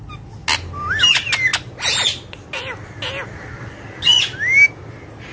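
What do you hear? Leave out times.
Rose-ringed (Indian ringneck) parakeets calling: short sharp squawks and clicks scattered throughout, with a few rising whistles.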